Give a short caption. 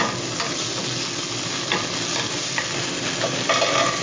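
Knocks and clatter of kitchen handling with a few short beeps.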